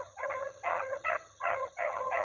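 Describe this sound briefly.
Beagles baying while running a track: a few single bays.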